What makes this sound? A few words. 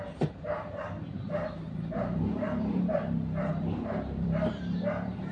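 dog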